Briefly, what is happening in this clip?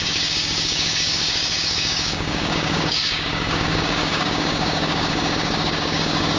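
Homemade circular sawmill blade ripping lengthwise through a coconut-wood log.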